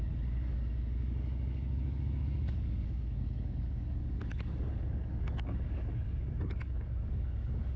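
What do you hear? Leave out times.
Harley-Davidson Road King's V-twin engine running steadily while the bike is ridden.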